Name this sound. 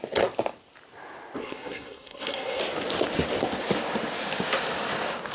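packing strap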